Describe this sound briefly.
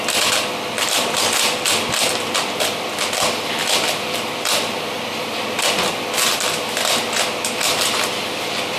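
Unlubricated 3x3 Rubik's cube being turned fast in a speedsolve, its layers clicking and clacking in quick, irregular flurries.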